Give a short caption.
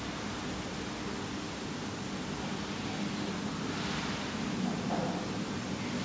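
A steady, even hiss with a faint low hum runs under a pause with no speech, broken by a few soft knocks.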